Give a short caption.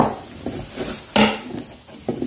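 A run of sharp knocks and taps on a wooden dough board.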